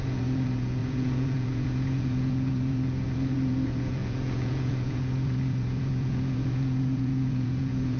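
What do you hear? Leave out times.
Light aircraft's engine and propeller droning steadily in flight, heard from inside the cockpit: a loud, even hum with a deep fixed pitch that does not change.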